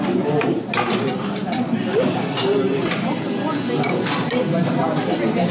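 A few sharp, separate clinks of a wooden chopstick against a ceramic bowl, with the murmur of restaurant chatter behind.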